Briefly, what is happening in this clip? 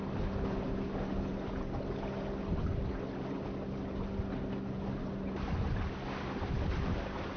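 Water rushing and splashing past the hull of a small sailing dinghy under way, with wind buffeting the microphone.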